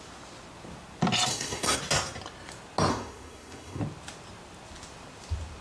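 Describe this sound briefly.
Metal clinks and knocks of a stainless espresso portafilter being wiped and set back in the machine.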